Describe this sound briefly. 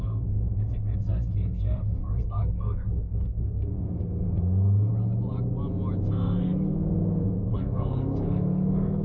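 Supercharged 6.2 L LT4 V8 of a C7 Corvette Z06, heard from inside the cabin running steadily while driving.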